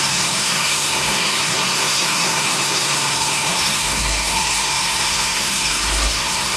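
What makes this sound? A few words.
power saw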